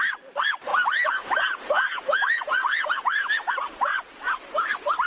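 Piglet squealing over and over: rapid high calls, about five a second, each rising and falling in pitch.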